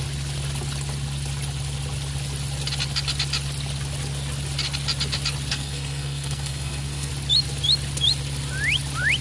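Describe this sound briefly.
Juvenile white-rumped shama singing in short phrases.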